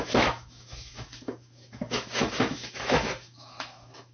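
Markers being handled and set down on a tabletop: a few short clicks and knocks about a second apart.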